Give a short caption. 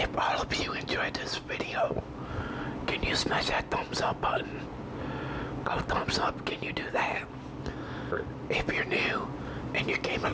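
A man whispering close to the microphone, in short phrases with pauses between them.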